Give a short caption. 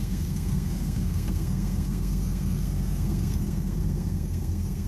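Flat-fender Jeep running steadily under way on a gravel road, a continuous low engine rumble with tyre and road noise, heard from inside the open cab.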